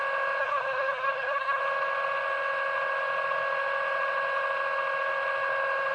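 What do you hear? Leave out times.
Underwater scooter (diver propulsion vehicle) motor, heard underwater: a few short rising whirs.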